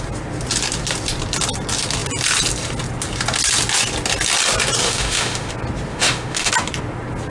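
Gold foil wrapper of a Panini Gold Standard basketball card pack being torn open and crinkled, in a series of short rips and rustles.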